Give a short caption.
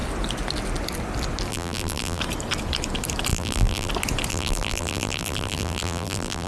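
Cat lapping milky liquid from a metal spoon.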